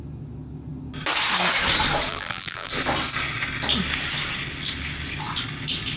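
A sudden loud splash of bathwater about a second in, then water trickling and dripping back into the tub as it dies away. A low hum comes before the splash.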